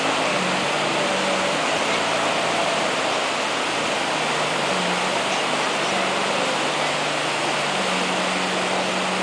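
Steady rush of whitewater rapids, with a jet boat's engine running underneath as a faint hum whose note shifts a little as the boat drives up the rapid.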